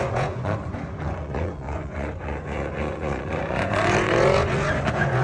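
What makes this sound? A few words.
truck burnout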